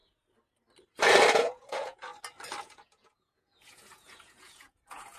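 Boiled eggs set from a steel ladle into a steel bowl, with a loud clatter about a second in and a few lighter knocks after it. Near the end, water is poured into the bowl over the eggs with a steady splashing rush.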